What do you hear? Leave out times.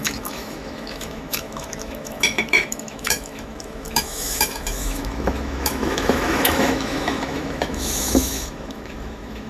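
A person eating spicy instant noodles close to the microphone: chewing and slurping noodles, with scattered sharp clicks of chopsticks against a plate.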